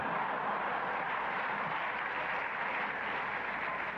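A hall audience laughing and applauding at a joke, a steady, dense wash of clapping and laughter.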